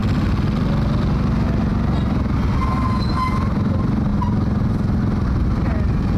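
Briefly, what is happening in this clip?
Motorcycle running steadily as it rides slowly through town traffic, with a heavy, even low rumble.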